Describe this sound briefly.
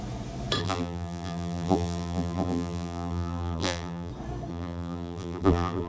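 Kitchen dishes and utensils clinking and knocking irregularly, a spatula tapping and scraping as blended batter is moved from a blender jar into a bowl, over a steady low hum.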